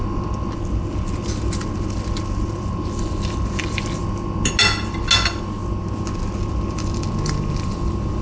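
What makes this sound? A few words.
cutlery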